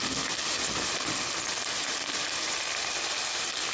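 Chopped onion and tomato sizzling in oil in a frying pan, with scattered small crackles.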